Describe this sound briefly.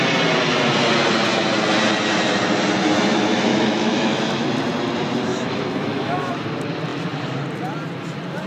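A low-flying aeroplane passing overhead.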